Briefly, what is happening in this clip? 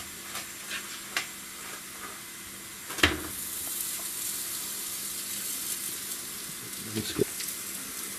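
Semolina flatbreads sizzling steadily in a non-stick frying pan while being turned over with a plastic spatula.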